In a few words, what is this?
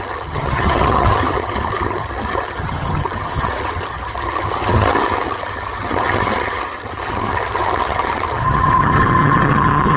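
waves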